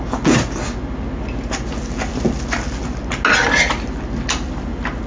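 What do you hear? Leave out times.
A metal spoon and tongs clinking and scraping against a black skillet of fried rice: scattered light clicks.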